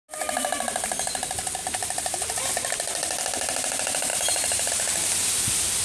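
Oriental stork clattering its bill in a long, rapid wooden rattle that fades out near the end. The clatter is its territorial display, showing that the enclosure is its own.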